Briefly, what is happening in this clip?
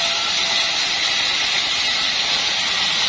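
Homemade bandsaw mill running steadily, its blade ripping a long wooden strip fed along the roller table.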